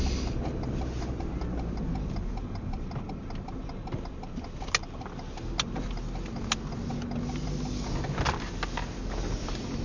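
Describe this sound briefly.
Car engine and road rumble heard from inside a moving vehicle.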